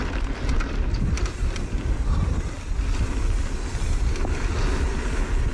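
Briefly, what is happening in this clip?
Downhill mountain bike riding fast down a dirt trail: a steady rumble of tyres over dirt and roots, wind rushing over the GoPro's microphone, and the bike rattling, with a couple of sharp clacks from hits on the trail.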